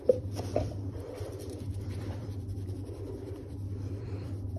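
Soft rustling and scratching of a hand rubbing a dog's fur, with two small clicks in the first second, over a steady low hum.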